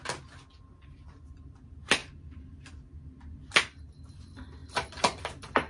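Tarot cards being handled and laid on a table: about half a dozen sharp card snaps and taps, spaced unevenly, the loudest two about two and four seconds in.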